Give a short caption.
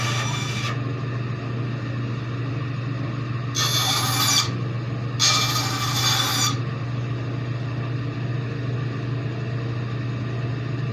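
Bandsaw running with a steady motor hum while its blade cuts through wood in a series of passes.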